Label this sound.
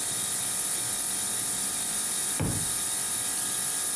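knock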